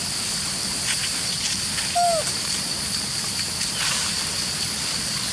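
Steady high insect drone with a single short animal call about halfway through, pitched and falling in pitch. Faint rustling in the grass now and then.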